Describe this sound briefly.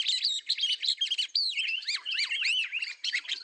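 Several songbirds chirping and singing at once in a dense, continuous chorus of overlapping quick warbles and chirps.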